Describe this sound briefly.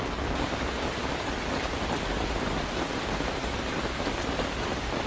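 Steady rain falling, heard from under a camping tarp.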